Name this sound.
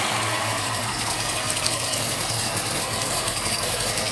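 car engine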